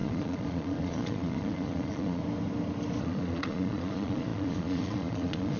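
Trading cards being handled and slid over one another, with a few faint clicks, over a steady background hum.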